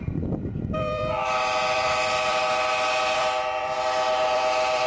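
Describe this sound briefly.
EMD F40PH diesel locomotive's air horn sounding the grade-crossing signal: long, long, short, long.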